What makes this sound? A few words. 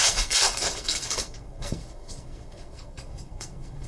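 foil wrapper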